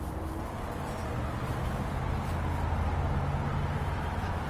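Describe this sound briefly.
Small dogs growling low as they play.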